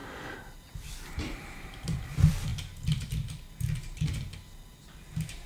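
Typing on a computer keyboard: a run of irregular, fairly quiet keystrokes.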